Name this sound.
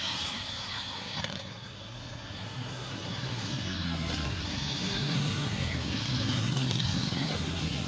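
motorcycle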